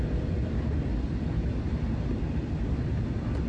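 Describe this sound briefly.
Freight train hauled by a WAG-9 electric locomotive rumbling steadily along the track, a low continuous rumble of wagons on the rails.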